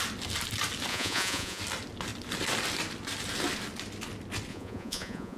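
Packaging crinkling and rustling in the hands as a small bottle of anointing oil is unwrapped: a dense run of crackles that thins out and quietens near the end.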